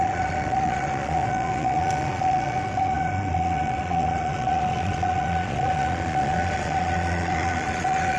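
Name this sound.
crossing bell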